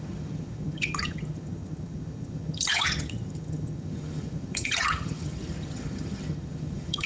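Four short, sharp sounds about two seconds apart, the second and third loudest, over a steady low hum.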